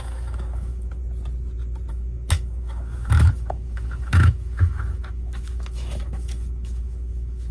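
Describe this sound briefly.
Plastic Lego bricks being handled and pressed together: sharp separate clicks at uneven intervals.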